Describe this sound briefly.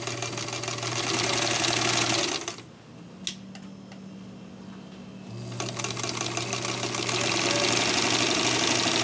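Singer 66 sewing machine stitching through denim, its needle and feed clattering rapidly over a steady low hum. It runs in short bursts.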